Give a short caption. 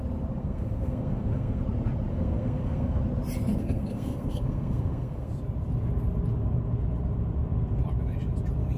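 Steady low road and engine rumble heard inside a pickup truck's cab while it drives along a highway.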